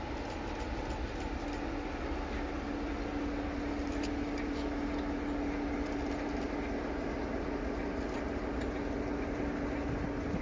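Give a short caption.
Class 47 diesel-electric locomotive with its Sulzer engine hauling a train of coaches slowly past, a steady engine drone over a low rumble that grows louder as it draws level, with light clicks of wheels over the rails.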